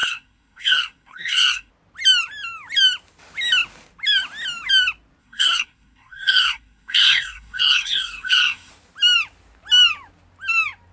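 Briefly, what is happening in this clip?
Five- to six-day-old kittens mewing.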